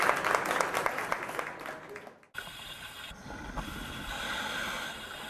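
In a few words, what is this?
applause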